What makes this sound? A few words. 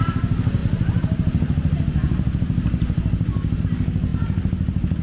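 motorcycle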